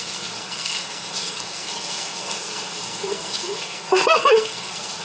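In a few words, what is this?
dog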